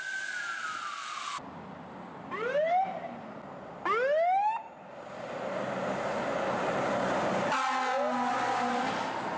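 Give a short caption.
Fire truck sirens on several apparatus in quick succession. The sirens wind up and slowly fall away again and again.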